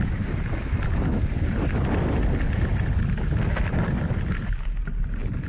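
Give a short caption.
Mountain bike descending a dirt jump trail, heard from a camera on the bike: heavy wind noise on the microphone over tyres rolling on loose dirt and gravel and the bike rattling. A few sharp knocks stand out.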